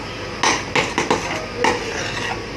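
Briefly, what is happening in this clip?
A mixing utensil clicking and tapping against the side of a bowl as whipped cream is stirred by hand: about fifteen irregular sharp knocks, a few in quick clusters, with soft squishing between.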